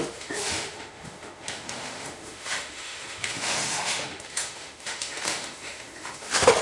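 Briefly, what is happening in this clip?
Cardboard and packing material rustling, scraping and knocking as a bicycle is lifted out of its shipping box.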